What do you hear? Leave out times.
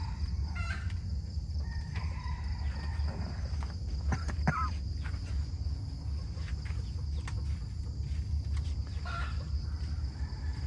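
Chickens clucking now and then over a steady high insect drone and a low steady rumble.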